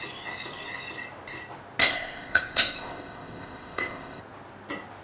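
Metal spoon stirring melting butter in a stainless steel saucepan, then three sharp metal clinks between one and a half and two and a half seconds in and two softer taps later.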